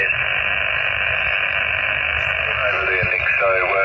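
Receiver hiss from a Yaesu portable HF transceiver's speaker, tuned to lower sideband on the 40-metre band. A single-sideband voice comes up out of the noise near the end.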